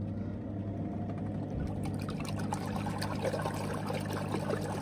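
Rovus portable mini washing machine running a wash: the motor hums steadily while the water churns and sloshes around the jeans in the tub. The motor stops about five seconds in.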